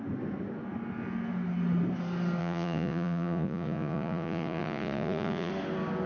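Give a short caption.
A race pickup truck's engine passing at speed under power.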